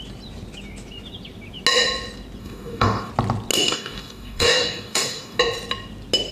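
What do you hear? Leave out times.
Dishware clinking.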